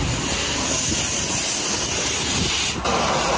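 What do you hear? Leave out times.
Self-service jet wash lance on power rinse, blasting high-pressure water onto a car's wheels and bodywork.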